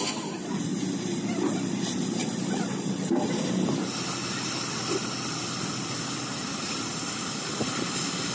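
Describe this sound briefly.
Oxy-fuel cutting torch hissing steadily as it cuts through steel plate.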